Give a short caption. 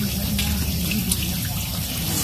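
Steady trickle of running water, with a few faint clicks.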